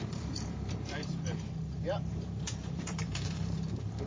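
A houseboat's motor running at a steady low hum while trolling, with brief voice fragments and a few sharp clicks about three seconds in.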